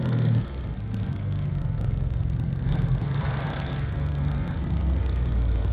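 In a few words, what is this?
car engine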